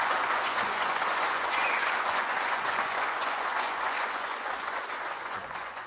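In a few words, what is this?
applause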